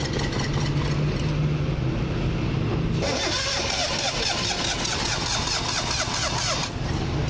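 Suzuki (Maruti) car engine running with a steady low drone. The sound changes abruptly twice partway through.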